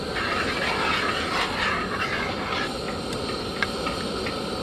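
Curry sauce bubbling in a pot on the stove: a steady hiss with a few short pops.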